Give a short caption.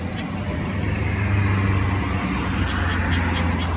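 A vehicle passing some way off.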